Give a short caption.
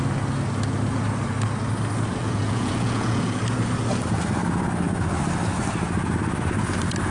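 Pickup truck engine running as the loaded truck drives slowly over grass.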